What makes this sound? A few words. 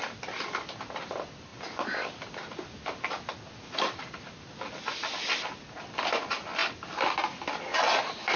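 packaging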